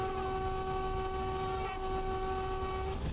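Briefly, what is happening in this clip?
WAP-5 electric locomotive's horn blowing long steady blasts over the rumble of the train at speed.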